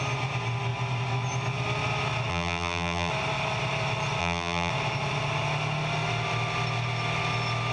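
Race car engine heard from inside the cockpit, running steadily at low speed while rolling in formation, its pitch holding nearly level.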